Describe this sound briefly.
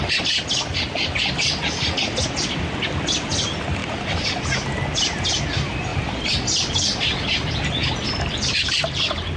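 Fieldfare fledglings calling: many short, high calls, alone or in quick runs of several, over a steady background hiss.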